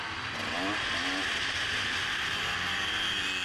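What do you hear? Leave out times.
Motocross dirt bike engine heard close from an onboard camera, revving up and dropping off again and again with the throttle and gear changes as it is ridden round the track.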